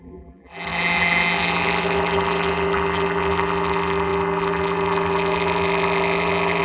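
Capsule espresso machine's pump running with a loud, steady hum while coffee pours into the cup. It starts suddenly about half a second in.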